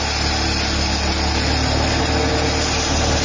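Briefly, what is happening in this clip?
Belt-driven chaff suction blower running steadily: an electric motor spinning the fan that pulls wheat chaff (bhusa) in through a flexible hose, a loud, continuous machine hum and rush of air.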